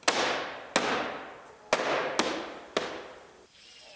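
Five sharp slaps of a palm on a plastic rear roof spoiler, striking it down to snap it into its clips, each hit followed by a fading echo.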